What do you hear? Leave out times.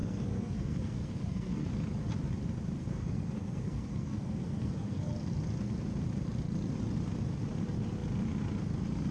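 Race car engines running steadily around a dirt oval, heard as a continuous low rumble with no single car passing close.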